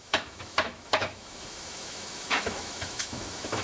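A handful of sharp, irregular metal knocks and clunks as the crankshaft of an Evinrude/Johnson 60-degree V6 outboard is worked free and lifted out of its cylinder block.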